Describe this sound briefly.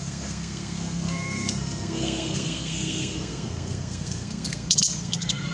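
Outdoor ambience: a steady low hum under short, high chirping calls.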